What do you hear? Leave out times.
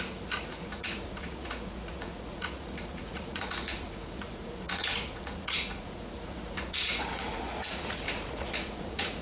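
Irregular metallic clicks and light rattles from a bicycle chain and a hand-turned chain breaker as the chain's pin is pressed through to join it. There are a couple of dozen uneven clicks, a few louder ones among them.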